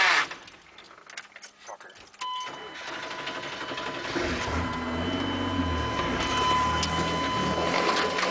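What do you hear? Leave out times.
Pickup truck engine running under load while driving through deep mud.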